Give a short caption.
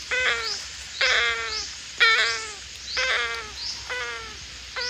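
A flock of green parakeets calling.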